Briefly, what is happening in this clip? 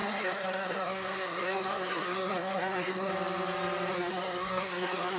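DJI Phantom 4 Pro quadcopter's propellers buzzing steadily at a hover, one even pitch that holds unchanged.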